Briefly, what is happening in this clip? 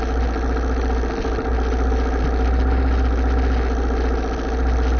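Italika TC250 motorcycle's single-cylinder engine idling steadily while stopped, with strong deep low-end.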